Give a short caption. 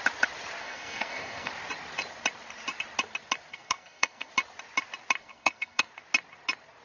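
A metal file rasping across the edge of a hewing hatchet's steel head clamped in a vise, sharpening the bevel.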